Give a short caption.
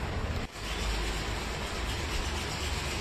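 Pressure washer's motor and pump running steadily.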